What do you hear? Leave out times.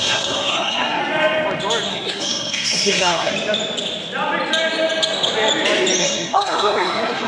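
Indoor basketball game in an echoing gym: a basketball bouncing on the hardwood floor under players' shouted calls and chatter.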